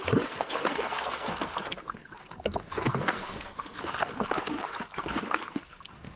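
A lightning (golden rainbow) trout on a rope stringer thrashing and splashing in shallow water against shoreline rocks, in repeated surges that die down near the end.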